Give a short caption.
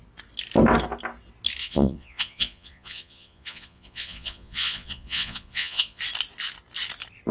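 A nut driver turns a nut on a metal lighter case. First come a few knocks of the case against a wooden bench.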